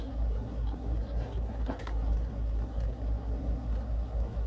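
Radio-controlled Volvo EC160E model excavator working: a steady low hum that pulses several times a second, with short crunches of gravel near the start and about two seconds in as the bucket scoops a load.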